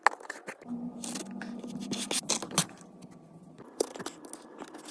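Kinetic sand being shaped and squished, giving an irregular run of crisp scratching and crackling with sharp little clicks.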